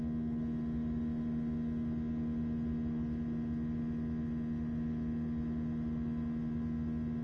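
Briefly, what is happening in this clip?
Boeing 737 jet engine heard inside the cabin beside the wing during the climb: a steady drone with a strong, even buzz that holds the same pitch and level throughout.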